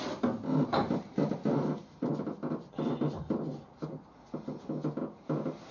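A new spin-on diesel fuel filter canister being turned by a gloved hand onto its filter head: a run of irregular rubbing, scraping and light knocks.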